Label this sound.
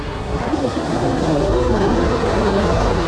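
ocean waves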